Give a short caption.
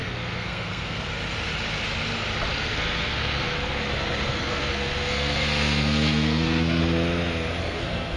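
Big motor scooters and a motorcycle riding past one after another, engines running, with a car going by as well.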